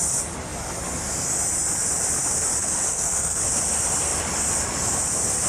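Loud, steady chorus of crickets, a shrill high band that dips briefly a few times, over a low background rush.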